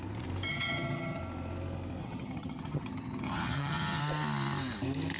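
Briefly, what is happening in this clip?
JCB 3DX backhoe loader's diesel engine running steadily, its revs rising and falling several times as the hydraulics work the backhoe arm. Frequent short cracks and knocks run through it, from branches and roots snapping as the machine tears out trees and brush.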